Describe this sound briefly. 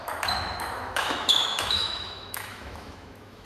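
A table tennis ball in a fast rally.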